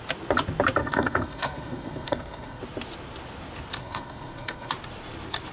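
Irregular light clicks and ticks of small metal parts in a Singer 401A sewing machine's cam-selector mechanism as the selector is worked by hand, with a short squeak about half a second in. The follower pin is caught up on top of a cam rather than dropping.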